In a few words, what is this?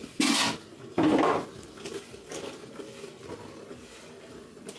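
milking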